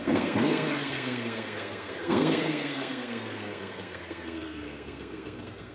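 Dirt bike engine running, blipped twice: each rev climbs sharply, then winds slowly back down toward idle.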